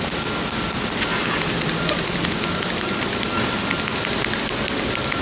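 Knife carving a split wooden segment thin: a run of short, crisp clicks as the blade shaves off wood, irregular, about three or four a second.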